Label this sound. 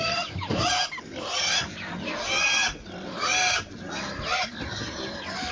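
chicken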